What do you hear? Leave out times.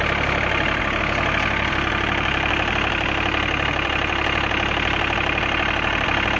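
John Deere 3036EN compact tractor's diesel engine running steadily under load, pulling a cultivator through the soil.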